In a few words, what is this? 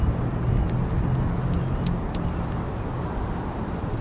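car engine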